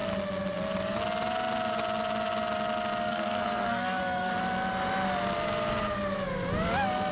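Tarot 250 FPV racing quadcopter's motors and propellers whining steadily, heard from its own onboard camera. The pitch wavers with throttle, sagging about six seconds in and jumping back up about six and a half seconds in.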